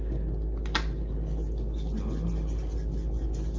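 Small clicks and taps from a seasoning shaker of garlic salt being shaken over a skillet of cream sauce. One sharp click comes about a second in, over a steady low hum.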